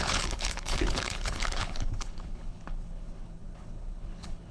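Crinkly rustling and scraping as a chunk of ground beef tallow is torn apart by hand and cut with a knife, dense for about two seconds, then a few light taps.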